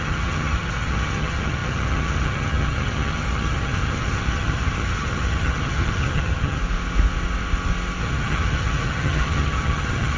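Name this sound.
boat engine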